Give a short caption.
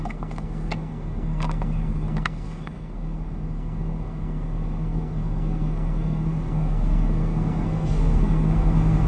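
A vehicle engine idling steadily, a low even hum.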